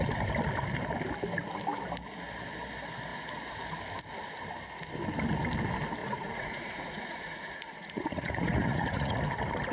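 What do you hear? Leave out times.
Scuba diver breathing underwater through a regulator.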